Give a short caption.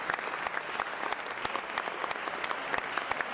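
Audience applauding, dense steady clapping that holds at an even level.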